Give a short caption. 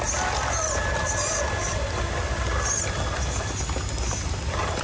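Birds calling and chattering in the surrounding forest. A thin, steady high whine runs under them for much of the time.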